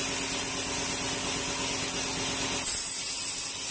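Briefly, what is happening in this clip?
Carriage band sawmill running, its blade cutting through rengas wood with a steady high hiss.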